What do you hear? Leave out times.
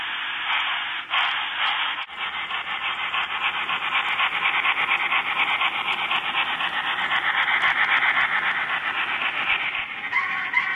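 Sound decoder in an N-scale Walthers Y3 2-8-8-2 model steam locomotive playing steam exhaust through its tiny speaker.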